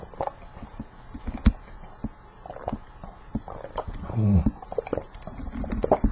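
A person tasting a cup of iced tea: scattered small clicks and knocks from handling the cup and straw, with a brief low throat sound, like a swallow, about four and a half seconds in.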